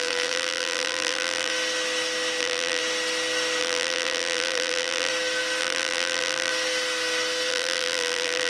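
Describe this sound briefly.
High-speed rotary tool with a small grinding bit running at a steady high whine as it routes out gelcoat cracks in a fiberglass boat deck.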